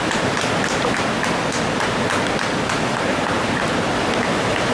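A fast-flowing river rushing steadily, with a quick run of sharp taps, about three or four a second, that stops near the end.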